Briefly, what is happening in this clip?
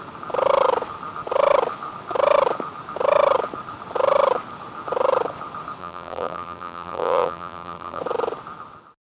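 Animal calls from two different recordings in turn.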